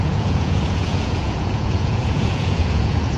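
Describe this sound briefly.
Wind and small waves lapping on a stony shore.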